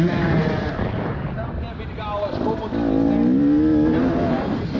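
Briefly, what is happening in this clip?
Enduro motorcycle engine heard from on board under race throttle, its revs climbing and dropping again and again as the rider accelerates and shifts through the mud.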